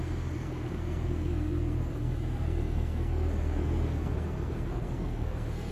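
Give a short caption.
A heavy goods truck drives past on the highway.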